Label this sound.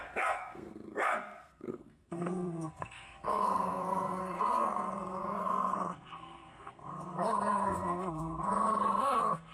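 dog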